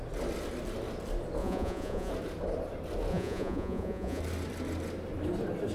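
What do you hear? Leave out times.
Indistinct murmur of many people talking at once in a large room, with no single voice standing out.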